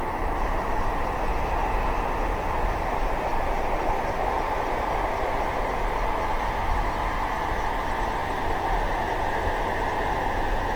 Soundscapes > Urban
wind through the antennas day ambience 2
Northern Cross Radio Telescope ambience recorded with zoom h6 at Medicina Radio Observatory
ambience, field-recording, day, telescope, antenna